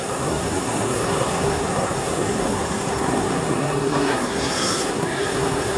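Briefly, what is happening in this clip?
Chang Feng CNC band saw running and cutting a wooden board, a loud continuous machine noise with a steady whine held throughout.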